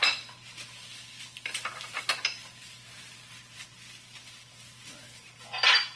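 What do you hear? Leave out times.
Steel parts clinking and scraping as a cam plate, a bearing and a bearing-installer tool are set in place on the press bed.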